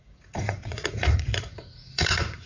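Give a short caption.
Screwdriver working the clamp screw of a Makita angle grinder's wheel guard, tightening the guard: irregular small metallic clicks and knocks as tool and grinder are handled.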